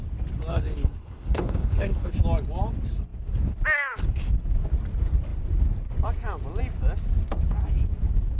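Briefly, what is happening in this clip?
Wind buffeting the microphone.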